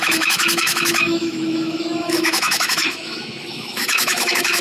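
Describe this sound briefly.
Thin wooden board being sawn and scraped by hand with a small metal blade to cut out letter shapes.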